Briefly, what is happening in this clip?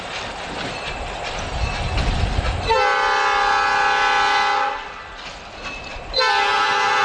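An EMD GP38 diesel locomotive's air horn sounds the grade-crossing signal of two long blasts, a short one and a final long one. After the horn stops, the covered hopper cars roll through the crossing with a steady clickety-clack of wheels over the rail joints.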